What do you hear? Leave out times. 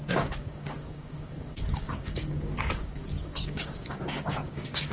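Close-miked eating: chewing and slurping noodles, with short wet smacks and clicks at irregular intervals.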